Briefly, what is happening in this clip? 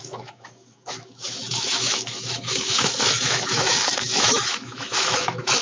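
Cardboard and paper packaging rustling and crinkling with scattered taps and clicks as a small candle box is opened and the jar taken out.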